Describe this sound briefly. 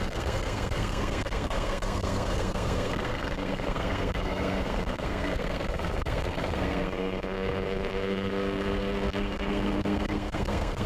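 Two-stroke Kawasaki Ninja 150 SS engine running at cruising speed under way, with wind and road noise. The engine note dips slightly.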